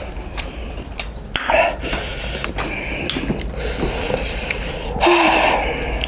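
Close-up eating sounds: two people chewing and picking food from plates with their hands, with scattered small clicks and taps and a brief louder noise about five seconds in.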